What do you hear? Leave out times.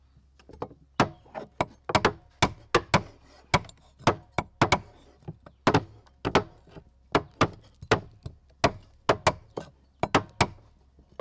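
Cleaver chopping through raw chicken feet onto a thick wooden chopping block.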